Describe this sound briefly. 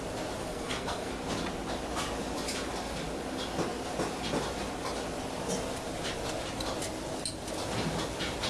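Seafood-market clatter: scattered sharp clinks and knocks of dishes and utensils over a steady background hum.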